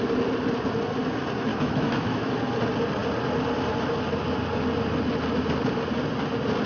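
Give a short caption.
Small engine of a rail motorcar (speeder) running steadily as it travels along the track, a constant drone with a few faint clicks.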